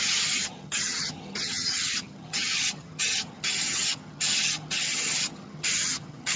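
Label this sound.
spray paint can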